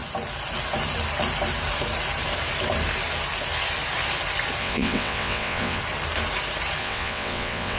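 Cubed potatoes in a little spiced water sizzling steadily in a pan over a full gas flame, stirred with a wooden spatula. A single sharp knock about four and a half seconds in.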